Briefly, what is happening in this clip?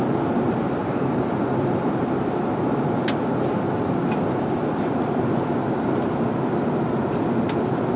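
Steady cabin roar of an Airbus A330 airliner in descent: engine and airflow noise heard from a passenger seat.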